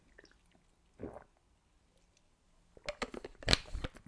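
A swallow of water, then a plastic water bottle being handled, crackling and clicking in the hand, loudest near the end.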